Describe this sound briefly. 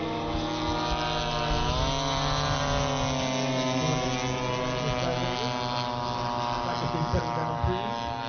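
Propeller engines of radio-controlled model airplanes in flight, their note rising and falling as the planes pass.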